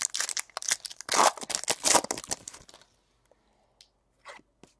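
A shiny foil trading-card pack wrapper being torn open and crinkled by hand for about three seconds. A few faint clicks follow near the end as the cards are handled.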